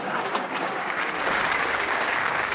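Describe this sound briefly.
Studio audience applauding.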